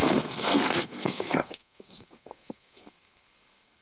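Crackling, broken-up audio from a poor video-call connection that cuts off abruptly after under two seconds, followed by a few faint clicks and then dead silence.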